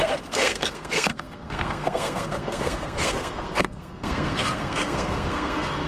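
Cargo strap webbing and plastic edge protectors being dragged and shifted against the edge of a steel plate load, giving irregular scraping and rustling with small knocks, over a steady low rumble.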